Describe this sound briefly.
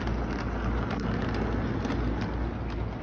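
Model train freight cars rolling along the track, wheels running with a steady rumble and frequent irregular clicks, over a steady low hum.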